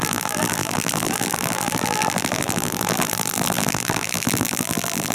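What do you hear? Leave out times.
Several paintball markers firing rapidly and continuously, many shots overlapping in a fast stream, with voices shouting over the shooting.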